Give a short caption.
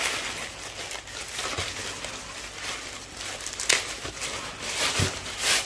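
Plastic bag rustling and crinkling as it is handled and opened, with a few light taps and clicks.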